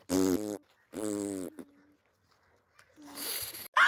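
Two short animal-like cries, each bending down in pitch, in quick succession, followed near the end by a brief hiss.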